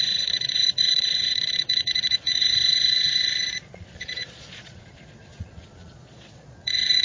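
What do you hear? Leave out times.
Metal detecting pinpointer (Whites Bullseye TRX) sounding a steady high alert tone while held on a target in the hole.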